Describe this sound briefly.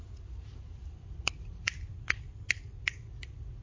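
Sharp, short clicks, scattered singly and in quick runs, over a steady low rumble.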